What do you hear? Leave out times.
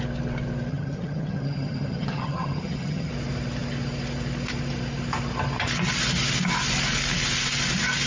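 Kitchen knife chopping green onion on a wooden cutting board.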